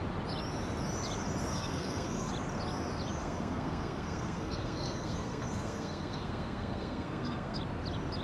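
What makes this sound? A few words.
traffic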